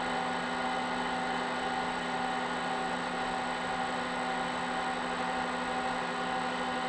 Mont-Saint-Guibert, Belgique - The dump
This is the biggest dump of Belgium. A big machine is catching gas into the garbages.
Mont-Saint-Guibert, Belgium, 2 October 2016, 13:40